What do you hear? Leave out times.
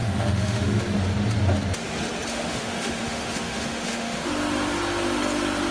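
Electric motors of a potato chip processing line running steadily: a potato slicing machine and slice conveyors, with a constant low hum.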